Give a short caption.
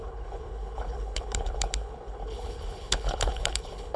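Bicycles riding along a paved country road: steady wind and tyre noise on the microphone.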